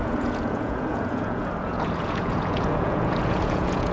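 Shoreline water ambience: small lapping and splashing of water over a steady low rumble.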